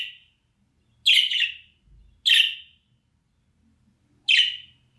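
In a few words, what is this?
budgerigar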